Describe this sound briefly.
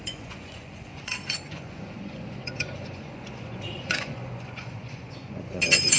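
Metal hand tools and engine parts clinking and tapping against each other: scattered single clinks.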